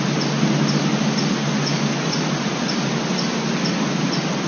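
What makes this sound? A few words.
insect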